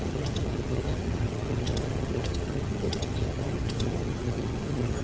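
Computer mouse button clicks, about seven short clicks spaced irregularly, some in quick pairs, over a low steady background hum.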